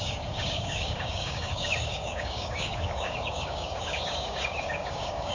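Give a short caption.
Many birds chirping in rapid, continuous short calls over a low steady rumble.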